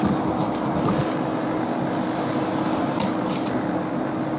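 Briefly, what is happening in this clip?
Handling noise from the speaker bar and camera.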